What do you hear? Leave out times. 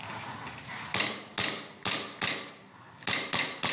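Airsoft replica firing single shots.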